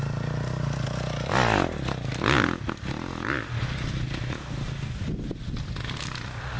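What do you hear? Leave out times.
Dirt bike engine running on a woodland trail, the revs rising and falling as the rider works the throttle, with scraping and clattering from the ride.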